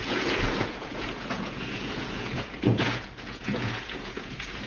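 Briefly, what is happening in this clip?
Plastic wrapping on a rolled foam mattress crinkling and rustling as it is unrolled and pulled across the bed, with irregular crackles and a few louder snaps of plastic.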